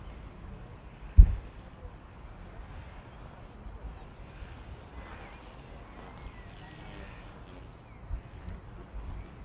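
Cricket chirping in a steady rhythm of short high pulses, about three a second, over a faint outdoor hiss. A sharp low thump comes about one and a half seconds in, and two softer low thumps come near the end.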